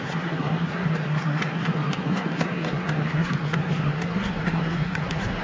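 Fluffy shaving-cream slime being squished and worked in the hand with a felt-tip marker: faint soft crackling and clicking over a low steady hum. A sharp knock right at the end.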